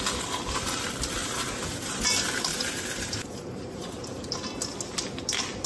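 Saltine-style crackers crushed by hand and crumbling into a stainless steel mixing bowl, a dense crackly rustle full of small crunches. About three and a half seconds in it drops to a quieter sound of hands mixing the crab stuffing in the bowl, with scattered small clicks.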